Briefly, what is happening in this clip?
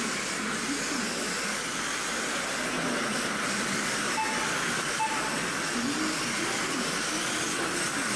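Kyosho Mini-Z RC cars running laps: their small brushless electric motors whine, rising and falling in pitch as they speed up and brake through the corners, over a steady hiss of the running cars.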